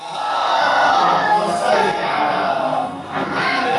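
A group of men's voices chanting together, loud and sustained, starting at once as the recording begins.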